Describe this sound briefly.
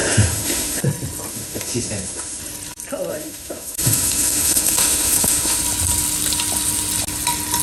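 Slices of beef sizzling on a hot plate over a small tabletop burner, a steady crackling hiss with occasional sharp pops.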